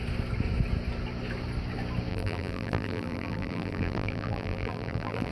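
Steady hum of the hydroponic tub's small pump running, with a faint trickle of nutrient solution. Two sharp clicks about three and four seconds in.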